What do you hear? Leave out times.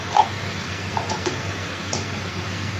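About eight faint, scattered computer mouse clicks over near-silent room tone.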